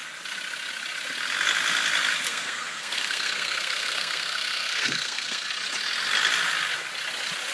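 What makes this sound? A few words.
diesel engine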